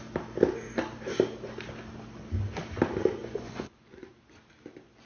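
Cardboard boxes being handled and moved: a string of knocks and scuffs over a steady low hum, dropping away to near quiet about four seconds in.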